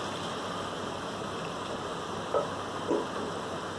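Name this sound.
frying meat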